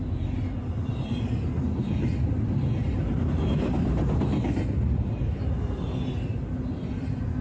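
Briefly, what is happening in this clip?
Double-stack intermodal freight train's well cars rolling past: a steady rumble of steel wheels on rail, with brief high squeals from the wheels now and then.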